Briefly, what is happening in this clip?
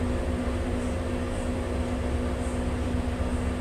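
Steady mechanical background hum with a constant low tone and rumble, unchanging throughout.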